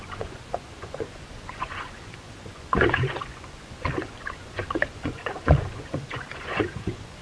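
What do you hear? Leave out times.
Water slapping and knocking irregularly against the hull of a racing powerboat sitting on choppy water, over a low steady hum.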